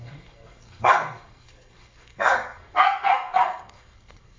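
An adult dog barking: one bark about a second in, then a quick run of four sharp barks and another near the end.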